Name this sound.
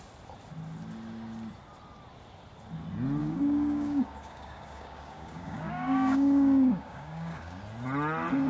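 cow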